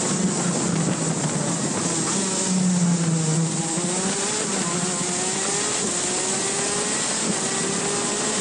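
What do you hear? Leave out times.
Onboard sound of a KZ2 shifter kart's 125 cc two-stroke engine at racing speed, its pitch rising and falling over and over as it accelerates and slows through the corners.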